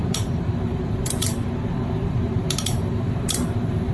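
Six or so short, sharp clicks, some in quick pairs, over a steady low electrical hum.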